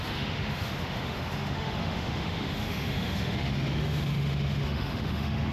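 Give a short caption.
Steady engine noise, growing gradually louder.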